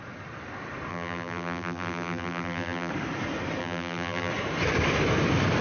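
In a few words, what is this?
ocean surf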